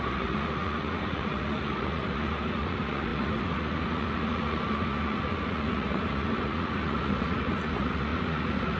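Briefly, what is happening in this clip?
Tsukuba Express commuter train heard from inside the car while running at speed.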